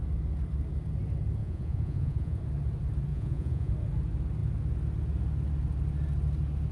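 Steady low rumble with a faint hiss above it and no distinct events.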